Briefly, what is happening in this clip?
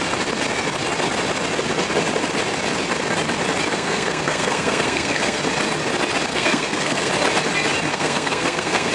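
Empty covered hopper cars of a freight train rolling past, their steel wheels and car bodies clattering steadily on the rails.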